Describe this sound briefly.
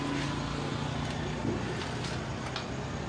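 Street traffic with a vehicle engine running nearby.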